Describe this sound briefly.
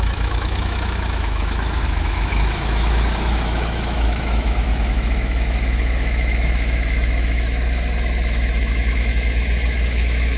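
Powertrac Euro 50 tractor's three-cylinder diesel engine running with a steady low rumble while pulling a fully loaded soil trolley.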